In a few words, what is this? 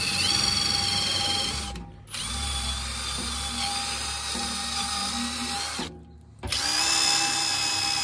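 power drill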